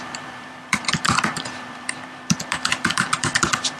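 Typing on a computer keyboard: a short run of key clicks about a second in, then a longer run in the second half, with a brief pause between.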